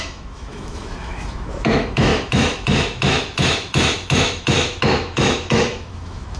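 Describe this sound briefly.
Hammer blows on metal, tapping a suspension part into place.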